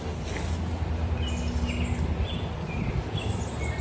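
Small birds chirping: a string of short, high chirps about two a second, starting about one and a half seconds in, over a low steady rumble.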